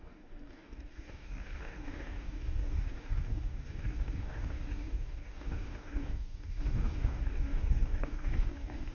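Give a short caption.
Haro hardtail mountain bike descending a dirt and gravel trail: tyres hissing and crunching over the ground with small rattles, and wind rumbling on the microphone.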